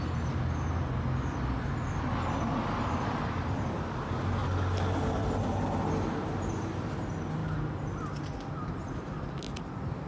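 Street ambience: a low, steady traffic rumble that swells as a vehicle passes about halfway through, with a few faint high chirps and one or two small clicks.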